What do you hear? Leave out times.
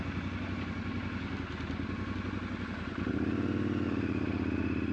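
Triumph Scrambler 1200 XC's 1200 cc parallel-twin engine running under way. The revs rise and fall several times, with the pitch climbing and dropping back.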